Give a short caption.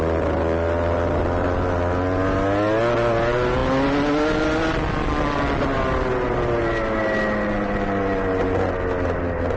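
Rotax Junior Max kart's 125cc two-stroke engine heard close up onboard, revving up in long climbs and dropping off sharply, several times over, as it accelerates along the straights and lifts for the corners.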